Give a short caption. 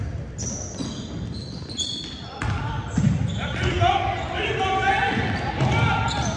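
Indoor basketball game: a basketball bouncing on a hardwood gym floor and sneakers giving short, high squeaks, mixed with shouting voices of players and spectators, all echoing in a large hall.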